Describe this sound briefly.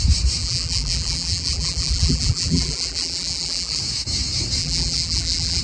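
A steady, high-pitched chorus of insects chirring.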